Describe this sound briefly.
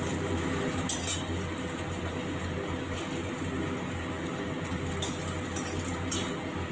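A metal spatula clinking and scraping against an iron kadai as an egg omelette fries in oil and is folded over.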